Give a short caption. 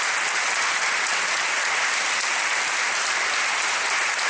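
Audience applauding.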